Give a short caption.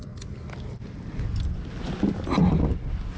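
Handling sounds on a fishing kayak as a bass is unhooked and laid on a measuring board: scattered clicks and knocks over a low rumble.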